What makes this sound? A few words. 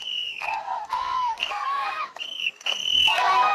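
children chanting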